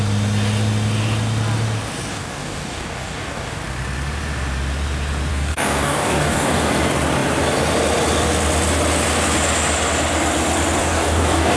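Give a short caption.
Heavily loaded Isuzu Giga FVM diesel truck labouring up a steep bend in a low gear.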